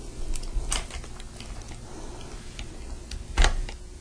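Light clicks and taps as a small dog wheelchair's stirrup hooks and elastic straps are handled against the cart frame. The two loudest clicks come about a second in and about three and a half seconds in.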